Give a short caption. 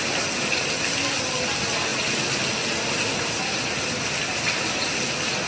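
Heavy cyclone rain pouring with strong wind: a steady, even rushing hiss.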